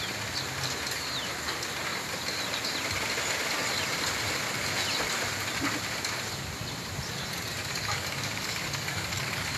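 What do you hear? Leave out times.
Bamboo grove rustling in the wind: a steady hiss of moving leaves.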